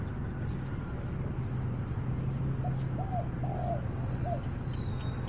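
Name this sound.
dove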